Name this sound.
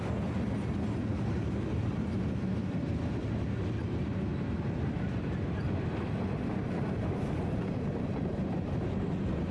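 freight train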